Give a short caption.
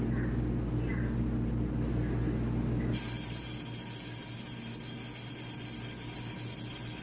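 Steady low hum of a stationary EMU3000 electric multiple unit waiting at the platform.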